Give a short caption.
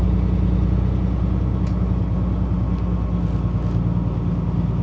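Semi-truck's diesel engine heard from inside the cab as the truck rolls slowly ahead.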